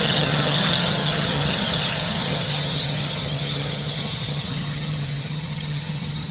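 Junior dragster's single-cylinder engine running, fading steadily as the car moves away down the track.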